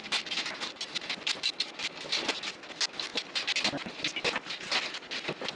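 Irregular small clicks and rattles of bolts and nuts being pushed through holes and fitted by hand on a steel workbench frame and pegboard.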